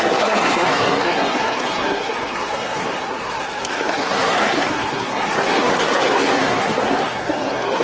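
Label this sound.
waves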